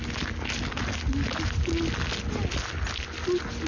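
Footsteps on a packed dirt-and-gravel walking trail, a walker's steady pace of short scuffing steps.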